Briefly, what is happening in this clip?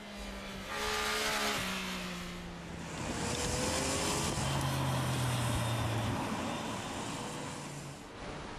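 Yamaha MT-09's three-cylinder (CP3) engine running as the bike pulls away. The revs climb and drop back several times as it accelerates and changes gear, with steady stretches in between.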